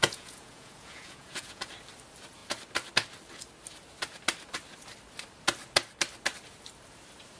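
Paper towel crinkling and dabbing against raw beef tenderloin steaks as they are patted dry by hand: a scattering of short, irregular rustles and taps.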